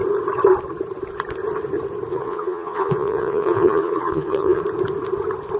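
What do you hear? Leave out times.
Underwater sound picked up by a snorkeller's camera: a steady, muffled water noise with scattered sharp clicks.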